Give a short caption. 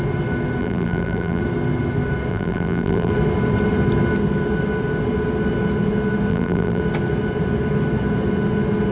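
Cabin noise of a Boeing 737 MAX 8 airliner heard from a window seat: a steady drone of its CFM LEAP-1B engines and rushing air.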